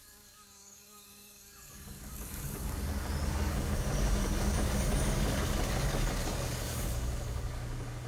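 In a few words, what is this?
washing machine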